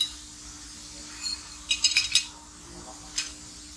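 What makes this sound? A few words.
cutlery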